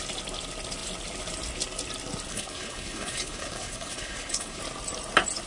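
Mutton masala sizzling faintly and steadily as it fries in an aluminium pressure cooker, with a single sharp tap about five seconds in.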